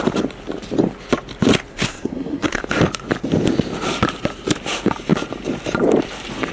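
Body-worn camera microphone being rubbed and knocked by a hand and clothing: irregular scraping, rustling and clicking handling noise.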